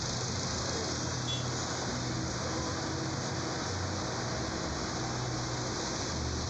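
Diesel engines of several farm tractors running as they drive slowly past one after another, a steady low engine hum over a wash of engine noise.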